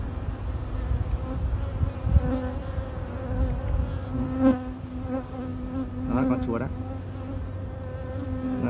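Honeybees buzzing over an opened hive, a steady hum. Twice in the second half a bee flies close past, its pitch sweeping up and down.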